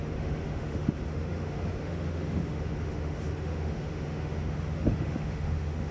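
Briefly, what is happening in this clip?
A steady low engine hum that does not change.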